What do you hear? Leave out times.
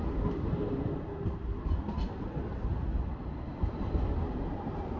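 Loud, steady rumbling of a passing street tram.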